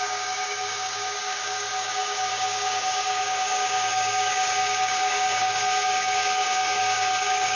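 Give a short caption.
An IBM System x3650 M3 server's cooling fans spin up at power-on for its first boot.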